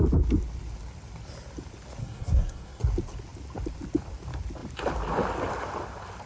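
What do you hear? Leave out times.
Rain falling in wet woods, with many small drop ticks on leaves and a puddle.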